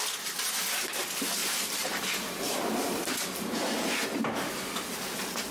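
Hot cast iron skillet of roasted hog meat sizzling and crackling in its pan juices, with a few sharp knocks.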